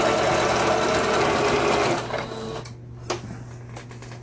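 Singer Fashion Mate 7256 sewing machine running steadily as it sews a test seam through fabric after repair, stopping about two seconds in. A sharp click follows about a second later.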